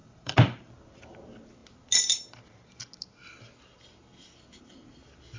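A sharp click about half a second in as a Teflon end socket is forced with a wrench onto a clear plastic connector post, then a brief metallic clink about a second and a half later, followed by a few faint handling clicks.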